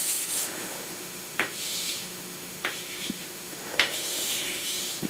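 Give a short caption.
Chalk on a chalkboard writing numerals: faint scratchy strokes broken by a few sharp taps.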